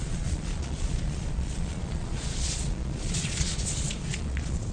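Soft rustling and handling noises, a couple of brief bursts near the middle, over a steady low room hum.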